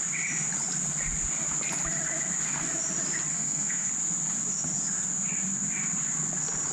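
Steady high-pitched insect chorus, one continuous shrill drone, with a few faint short calls over it.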